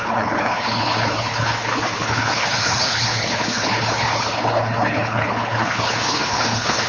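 TIG (GTAW) pipe welding: a steady hiss from the arc and shielding gas over a low, even machine hum. The hiss grows brighter about half a second in, dips briefly past the middle and falls back near the end.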